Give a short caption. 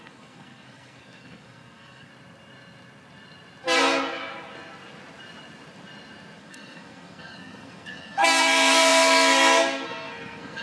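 Horn of an ex-BN EMD GP39-2 diesel locomotive sounding three blasts.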